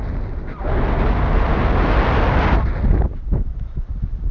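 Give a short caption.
Wind rushing over the microphone of a camera on a paraglider in flight.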